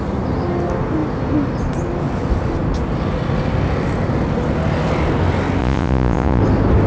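Street traffic noise: a steady rumble of passing vehicles, with a low engine hum growing louder over the last couple of seconds.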